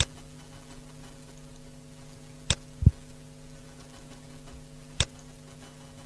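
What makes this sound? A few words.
computer mouse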